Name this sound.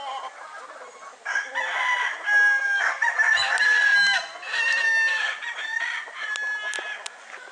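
rooster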